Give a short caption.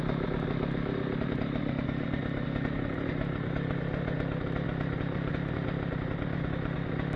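A small engine running steadily.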